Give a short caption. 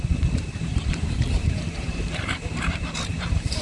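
Gulls giving a few short, harsh squawks over a steady low rumble.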